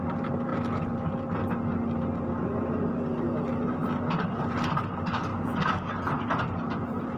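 Excavator's diesel engine running steadily, with scattered knocks and clatters of soil and stones.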